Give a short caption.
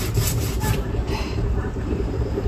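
Cassava being rubbed up and down a long stainless-steel hand grater in quick, steady rasping strokes.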